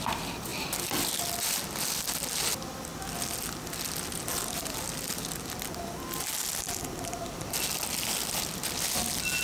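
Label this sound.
plastic handling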